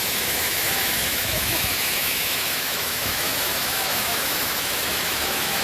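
Waterfall pouring into a shallow pool close by: a steady, even rush of falling water.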